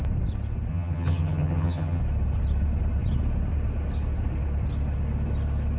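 Narrowboat engine running steadily under way at cruising speed, an even low drone.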